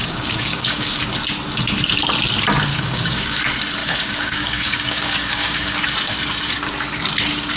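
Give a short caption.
Kitchen faucet running into a stainless steel sink while hands are washed under the stream.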